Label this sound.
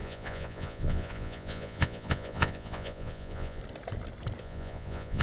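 footsteps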